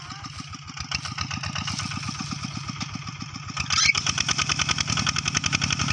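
Small farm tractor engine running with a rapid, even chugging, getting louder about four seconds in.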